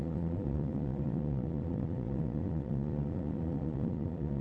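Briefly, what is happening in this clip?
Airbus A321-212 cabin noise in flight: the steady drone of the CFM56 turbofan engines and rushing air, with a steady hum on top.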